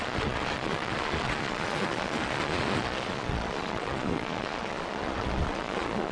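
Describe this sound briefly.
Creek whitewater rushing around a kayak as it runs a riffle, with wind buffeting the microphone and scattered low thumps.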